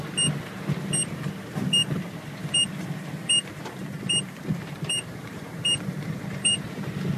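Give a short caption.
A car's engine running steadily as it drives slowly along a lane.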